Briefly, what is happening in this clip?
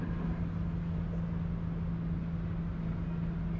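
A steady low motor hum over a wash of wind and water noise.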